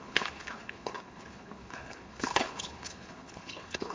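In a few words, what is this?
tennis ball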